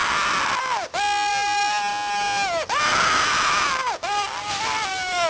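Homemade puppeteer's whistle, a paper strip held taut between two ice-cream sticks, blown by mouth so that the paper reed vibrates. It gives loud, wailing cat calls, about five in a row with short breaks between, each bending up and down in pitch.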